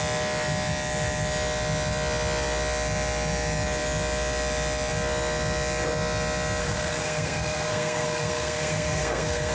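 Electric dog grooming clippers fitted with a #40 blade, running with a steady buzz while trimming close around a Yorkshire terrier's feet.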